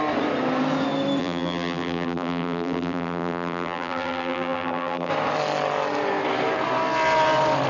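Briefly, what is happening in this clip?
Several GT race cars passing one after another at racing speed, their engine notes climbing and dropping as they accelerate, change gear and brake for the corners, often with two or more engines heard at once.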